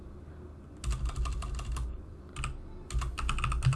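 Typing on a computer keyboard: quick runs of keystroke clicks starting about a second in, with a short pause just past the middle.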